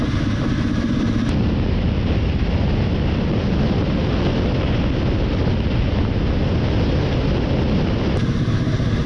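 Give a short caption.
Military helicopter in flight heard from on board: loud, steady engine and rotor noise with a constant whine.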